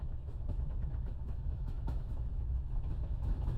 Turkey, Frontier to Greece - Train from Istanbul to Thessaloniki passing the Evros river bridge